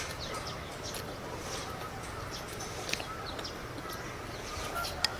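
Close-up eating sounds: chewing and lip-smacking on braised goose meat and rice, with scattered sharp clicks, the sharpest about five seconds in. Faint bird chirps sit behind.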